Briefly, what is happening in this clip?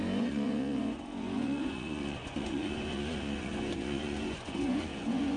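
Husqvarna TE300i two-stroke enduro engine pulling hard up a steep, rocky hill climb, the throttle opening and closing over and over.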